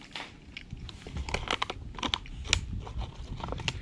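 A person eating stew, chewing close to the microphone, with a run of short irregular clicks and crinkles from a whittled wooden spork and the foil food pouch.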